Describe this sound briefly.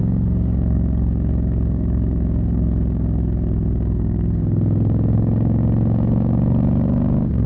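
Triumph Scrambler 1200 XC's 1200 cc parallel-twin engine, heard from the rider's seat.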